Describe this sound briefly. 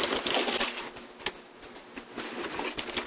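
Handling noise: cloth rustling and light clicks and scrapes as test-lead wires and the LED bar tester's leads are picked up and moved around on a workbench.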